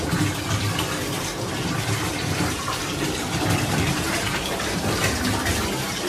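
Water sloshing and churning in a full bathtub as the room shakes in an earthquake. It makes a steady rushing noise with an uneven low rumble beneath, and it cuts off suddenly near the end.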